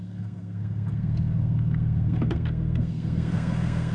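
Toyota Supra's twin-turbo 2JZ-GTE straight-six (non-VVTi) idling smoothly and steadily, growing louder about a second in, with a few light clicks midway.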